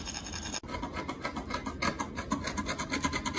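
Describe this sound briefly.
Knife blade scraping hardened sabi urushi lacquer putty off the repaired crack of a glazed ceramic plate, in quick, repeated short scratching strokes.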